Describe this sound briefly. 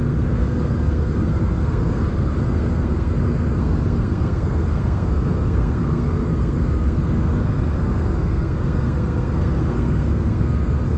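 Airbus A320 cabin noise in flight: a steady low rumble of engines and airflow.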